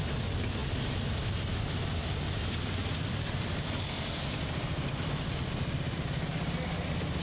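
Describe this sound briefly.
Auto-rickshaw engine running steadily under a ride through busy street traffic, heard from inside the open-sided rickshaw. Now and then a short horn beep sounds from the surrounding traffic.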